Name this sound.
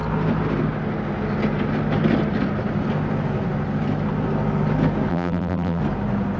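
truck engine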